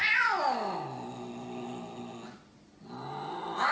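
Domestic cat yowling at a second cat: one long drawn-out yowl that slides down in pitch and holds low, then, after a brief pause, a second low yowl near the end.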